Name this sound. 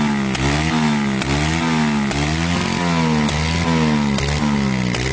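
motorcycle exhaust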